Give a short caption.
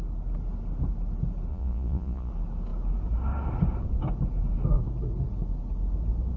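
Dashcam audio from inside a stopped car: a steady low rumble of engine and traffic.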